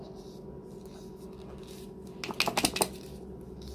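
A lidded jar packed with green peppers being handled and turned: a short run of clicks and rattles about two and a half seconds in, and a single click near the end, over a faint steady hum.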